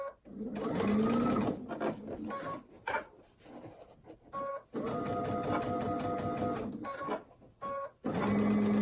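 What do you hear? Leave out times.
Baby Lock Intuition sewing machine stitching in stop-start runs while the seam is eased around a curve.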